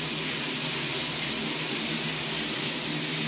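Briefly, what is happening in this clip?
A shower running: water spraying in a steady, even hiss that never changes.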